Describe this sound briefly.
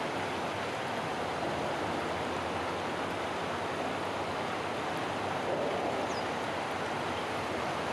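Shallow river water rushing steadily over a stony bed.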